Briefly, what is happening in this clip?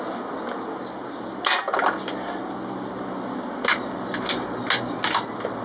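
An air rifle fires a single sharp shot, the loudest sound.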